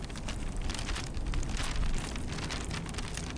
bills on a fence fluttering in the wind, young couple passes by
the city, the country & me: february 2, 2012